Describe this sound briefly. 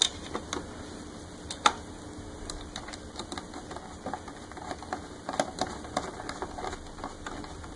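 Scattered light clicks and taps of plastic parts as a Roomba 550's bottom plate and brush guard are handled and fitted back onto its plastic underside.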